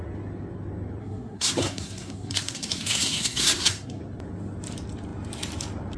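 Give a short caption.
Baking parchment on a metal tray crinkling in several short rustles as dough balls are set down on it, over a faint steady low hum.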